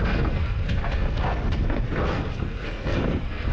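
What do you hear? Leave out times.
Wind buffeting the action-camera microphone while the Deviate Claymore mountain bike's tyres run over dirt and rock, with constant rattles and knocks from the bike on the rough descent.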